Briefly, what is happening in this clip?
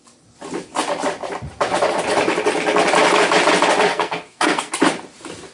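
Paper scraps rustling and crackling as they are shaken out of a small plastic toy wheelie bin onto a pile of paper.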